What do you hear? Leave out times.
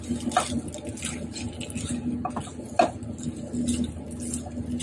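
Cooked green beans being stirred and tossed with spatulas in a nonstick frying pan, with a faint sizzle throughout. About seven sharp knocks of the spatula on the pan are heard.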